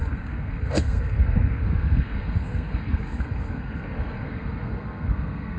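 A golf iron strikes a ball out of long rough: one sharp click about half a second in. Steady wind rumble on the microphone fills the rest.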